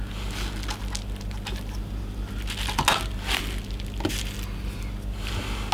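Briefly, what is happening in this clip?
DDR3 memory modules pushed down into motherboard DIMM slots, with scattered small clicks and handling noise as the latches snap shut.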